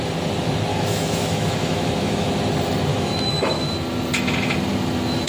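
Hitachi hydraulic excavator's diesel engine running under load as it lifts the front of a truck, its note shifting about three and a half seconds in. A few sharp knocks follow near the end.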